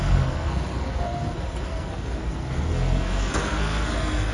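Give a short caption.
Low, uneven rumble of urban outdoor background noise.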